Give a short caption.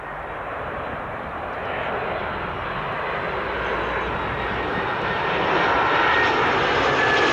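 Airbus A320 airliner passing by on its jet engines.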